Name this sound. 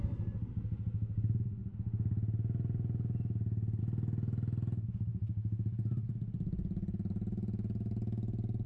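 train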